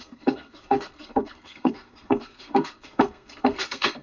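Old wooden chair's loose, woodworm-eaten joints creaking and knocking as the chair is rocked back and forth, about two short creaks a second.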